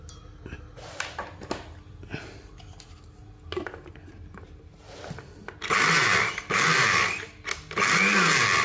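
Empty glass-jar 160 W countertop blender pulsed four times with its push button: the motor whirs up and winds down in short runs, the last two about a second each. Before that, a few faint clicks as the jar and lid are handled.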